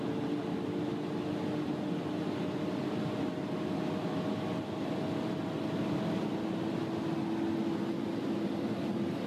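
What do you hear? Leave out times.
Lamborghini Aventador LP700-4's V12 engine pulling at high motorway speed, heard from inside the cabin under heavy wind and tyre noise; its note climbs slowly.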